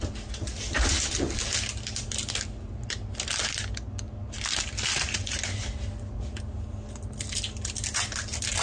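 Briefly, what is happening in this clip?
Plastic packaging of sliced cheese crinkling and rustling as it is handled and a slice is peeled out, in scattered spells with a few sharp clicks and quieter gaps between.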